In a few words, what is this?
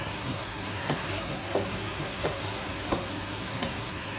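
spoon stirring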